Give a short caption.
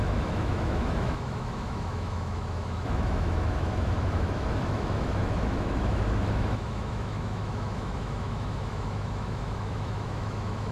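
Cessna 150's Continental O-200 four-cylinder engine and propeller droning steadily, heard from inside the cockpit.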